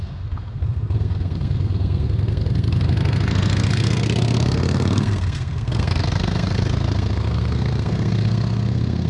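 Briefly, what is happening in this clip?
Street traffic.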